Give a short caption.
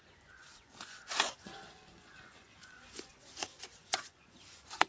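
Bricklaying: a mason setting red clay bricks in cement mortar on a concrete plinth beam.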